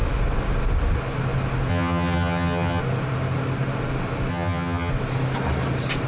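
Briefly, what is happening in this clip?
A steady low shop hum with some rumble.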